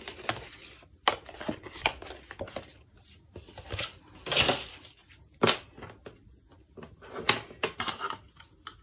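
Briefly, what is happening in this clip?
Cardboard packaging being handled: an unfolded box insert and paper sleeve rustling and creasing, with irregular clicks and taps as the silicone sport band pieces are taken out and set down on a wooden table.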